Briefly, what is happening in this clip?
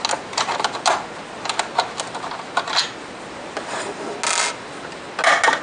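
Screwdriver turning screws out of the dehumidifier's plastic housing: rapid runs of small clicks and scraping, in two long stretches with a pause between them, and a few sharper ticks.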